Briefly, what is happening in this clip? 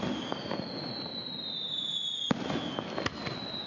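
Aerial fireworks display.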